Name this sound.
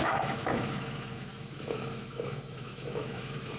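knife chopping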